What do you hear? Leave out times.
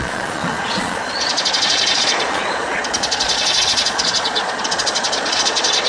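Insects chirping.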